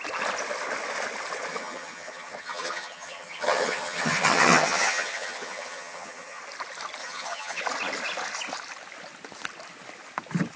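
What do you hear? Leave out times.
Spawning carp thrashing and splashing at the surface of shallow water: a steady wash of water noise broken by several sudden, louder splashes.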